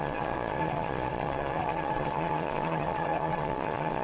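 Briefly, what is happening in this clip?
Ford Ka rally car's engine heard from inside the cabin at speed.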